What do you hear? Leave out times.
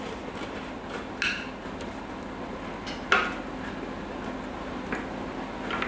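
Spatula scraping and knocking against a stainless-steel Thermomix mixing bowl as thick jam is scraped out into jars through a funnel.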